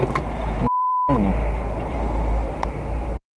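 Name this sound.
censor beep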